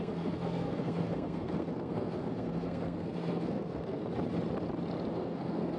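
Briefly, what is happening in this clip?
Abra water taxi's inboard diesel engine running at a steady cruising pace, a constant low hum mixed with the rush of water along the hull.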